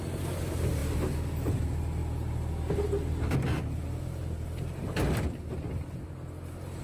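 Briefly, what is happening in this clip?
Kato excavator's diesel engine running steadily under load, heard from inside the cab as the machine swings and digs, with a few short knocks and clanks.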